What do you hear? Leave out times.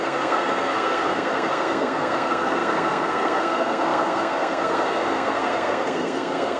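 Keikyu 2100-series electric train running at speed, heard from inside at the front of the car: a steady rumble of wheels on rail with a constant whine over it.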